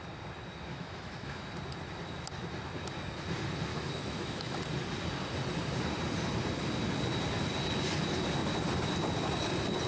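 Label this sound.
steam train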